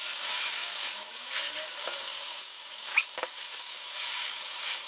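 Diced chicken breast sizzling steadily as it browns in sesame oil in a stainless steel pan, with two light clicks about three seconds in.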